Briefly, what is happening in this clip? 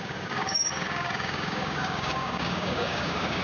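Busy roadside food-stall noise: a steady engine-like drone with traffic and indistinct voices.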